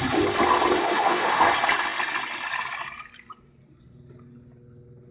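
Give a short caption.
Toilet flushometer valve flushing: a thump as the handle is pushed.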